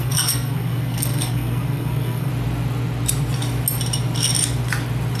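A few scattered light metallic clinks and taps as the assembled air motor, its aluminium plate and control valve, is handled and turned over on a workbench, over a steady low hum.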